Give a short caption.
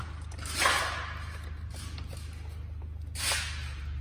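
Steel battery module hanger being fitted by hand onto EV battery modules: scattered metal clicks and knocks.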